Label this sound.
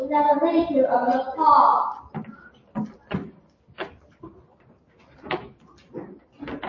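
singing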